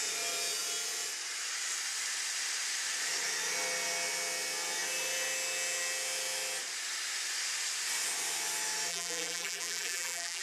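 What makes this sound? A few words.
angle grinder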